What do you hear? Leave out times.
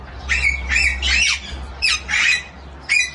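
A flock of Alexandrine parakeets squawking: loud, harsh screeches, singly and in quick runs, repeated all the way through.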